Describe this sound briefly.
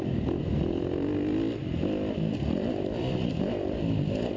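KTM 350 dirt bike engine being ridden hard.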